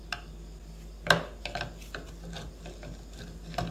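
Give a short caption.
Hand tools working on metal.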